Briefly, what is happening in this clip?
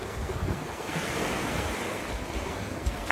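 Sea surf washing in over rocks and a sandy shore.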